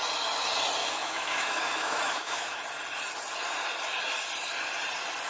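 Oxy-fuel gas torch flame hissing steadily while it heats a bolted steel pivot bracket.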